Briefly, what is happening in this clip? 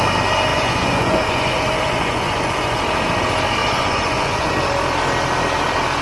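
Vintage 1967 Ski-Doo Olympic snowmobile's two-stroke engine running steadily under way at modest speed, its pitch rising and falling slightly a couple of times.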